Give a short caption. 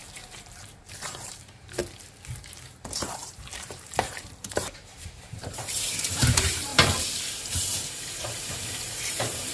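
Hand squelching and mixing minced chicken with raw eggs in a stainless steel bowl, with scattered small clicks.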